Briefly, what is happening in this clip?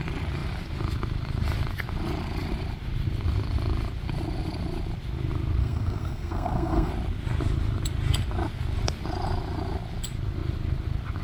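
Kitten purring steadily close to the microphone, the purr swelling and easing in slow waves.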